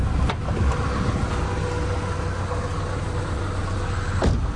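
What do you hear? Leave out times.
A car running, heard from inside the cabin: a low engine and road rumble with a few sharp clicks.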